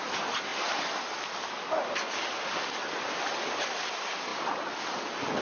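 Sea water rushing and splashing along a moving boat's bow, a steady wash of spray, with wind buffeting the microphone.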